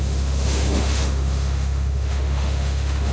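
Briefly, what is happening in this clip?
Steady low drone of a Nordhavn 62 trawler yacht's diesel engine under way, over the rush of water along the hull and wind on the microphone.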